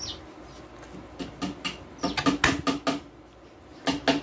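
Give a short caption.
Sharp plastic clicks and clacks from a hand-held electric palm sander being handled, its sandpaper clamp worked by hand while the motor is off.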